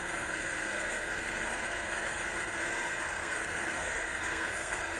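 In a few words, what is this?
fan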